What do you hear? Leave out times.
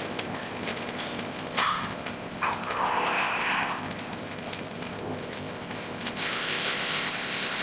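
Food sizzling on a hot griddle.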